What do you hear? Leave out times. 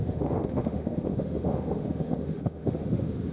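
Wind buffeting the microphone on a moving motorcycle, a rough gusting rumble with the engine's steady drone underneath.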